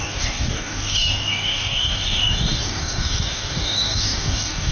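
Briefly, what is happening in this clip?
Outdoor nature ambience: birds chirping and whistling over a steady high insect hiss, with irregular low thumps underneath.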